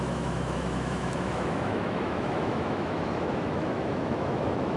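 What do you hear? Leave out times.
Rushing ocean water with wind buffeting the microphone.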